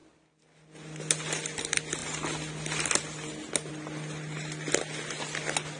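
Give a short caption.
Footsteps crunching and crackling through dry leaf litter and twigs, with branches brushing past, over a low steady hum.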